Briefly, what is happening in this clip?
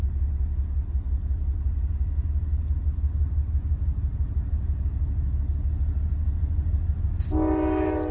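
Train engine rumbling steadily while the locomotive horn sounds three blasts.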